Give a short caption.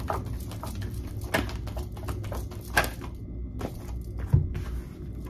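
Tarot cards being shuffled by hand: a run of quick, crisp papery snaps and flicks.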